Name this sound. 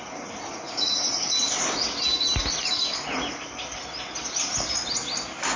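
bird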